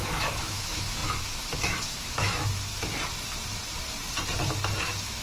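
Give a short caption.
Metal spatula stirring yogurt curry in a blackened pan, with irregular scrapes and clinks against the pan over a steady soft sizzle from the heated curry.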